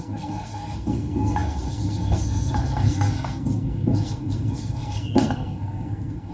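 Whiteboard marker writing a long word on a whiteboard: a run of short, faint scratching strokes.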